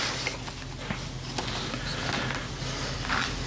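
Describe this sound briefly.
Loose sheets of paper rustling and being shuffled close to a lectern microphone, in several short bursts.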